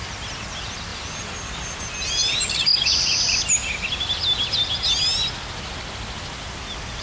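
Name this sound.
bird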